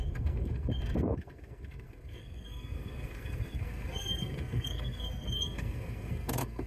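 Car driving, heard from inside the cabin: a low road and engine rumble that drops sharply about a second in, then runs on more quietly. A few short high squeaks and a couple of sharp knocks sound over it.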